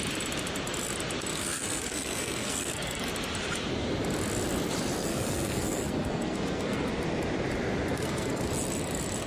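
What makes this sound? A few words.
waterfall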